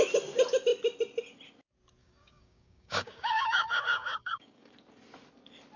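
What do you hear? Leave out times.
Laughter.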